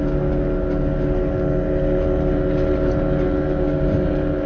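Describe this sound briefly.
Small boat's engine running steadily at an even pitch.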